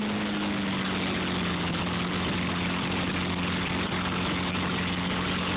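UAZ-469 off-roader's engine running hard and steady while its front wheels spin in deep mud. The engine note sags slightly over the first couple of seconds, then holds.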